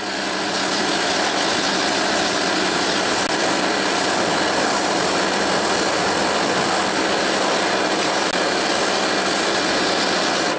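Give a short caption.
Pressure washer running as it rinses a car: a steady spray hiss with a motor hum underneath.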